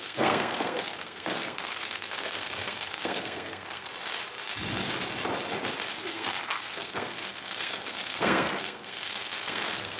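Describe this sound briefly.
Ground fountain fireworks spraying sparks: a steady hiss with scattered crackles and sharp pops.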